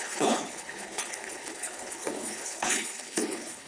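A wooden spatula stirring a watery tomato and drumstick curry in a non-stick frying pan, knocking against the pan about five times, the loudest about half a second in, over a steady low sizzle from the hot curry.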